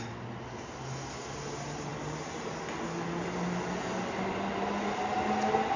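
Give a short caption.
JR West electric multiple unit pulling away along the platform, its traction motors whining in a tone that climbs steadily in pitch and grows louder as the train accelerates.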